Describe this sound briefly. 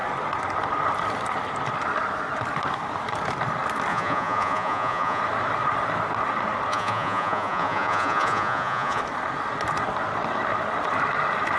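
G-gauge model train running along outdoor garden-railway track: the LGB Stainz locomotive and flatbed wagon roll on metal rails with a steady running noise and many small irregular clicks from the wheels over the track.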